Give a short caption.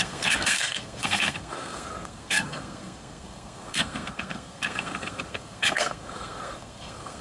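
Sharp metallic clicks at irregular intervals from handling the action of an Air Arms ProSport spring-piston underlever air rifle, as its automatic safety catch and mechanism are worked by hand.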